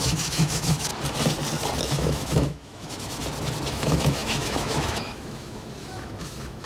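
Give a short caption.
Hand scraper being worked in quick scratchy strokes along the edge of a kitchen worktop's hob cutout, scraping off old residue and debris.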